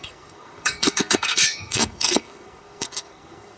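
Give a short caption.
Stick (arc) welding on a steel square-tube joint with a small portable arc welder: the arc crackles and spits in short irregular bursts with pauses between, striking and cutting out repeatedly.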